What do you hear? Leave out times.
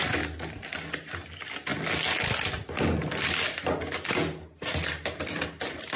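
Cardboard packaging and a plastic bag being torn open and crinkled by hand.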